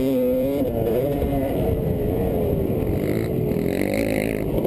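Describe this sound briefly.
Motocross bike engine at race pace, heard from on the bike, its revs rising and falling over and over as the rider works the throttle and gears around the track.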